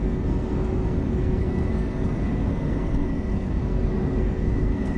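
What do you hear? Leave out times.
Cabin noise of an Airbus A321neo taxiing: a steady low rumble from its Pratt & Whitney geared turbofan engines at taxi power.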